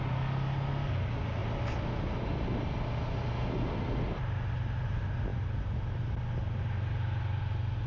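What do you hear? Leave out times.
Voge 500AC's parallel-twin engine running steadily under way, with a constant low drone and wind and road noise.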